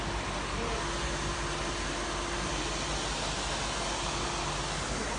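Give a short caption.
Handheld hair dryer running steadily, blowing air onto hair during a blow-dry: an even rush of air with no breaks.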